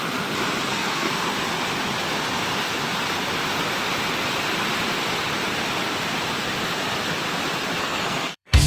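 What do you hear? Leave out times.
Fast-flowing rocky mountain river rushing over boulders in white-water rapids: a steady, unbroken wash of water noise.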